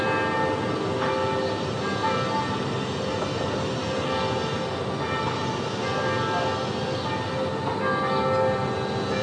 Chemin des Sablons, La Rochelle, France - semi distant bell tower and resumption of construction site this morning
semi distant bell tower and resumption of construction site this morning
ORTF DPA4022 + Rycote + Mix 2000 AETA + edirol R4Pro